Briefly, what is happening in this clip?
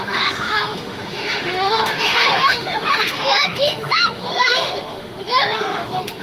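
Several young children shouting, squealing and chattering as they play together.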